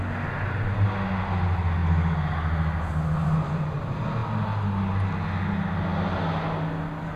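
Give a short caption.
A steady low mechanical rumble whose pitch drifts slowly up and down.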